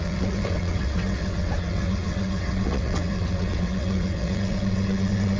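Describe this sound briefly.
Car engine running steadily as the car drives slowly along a road.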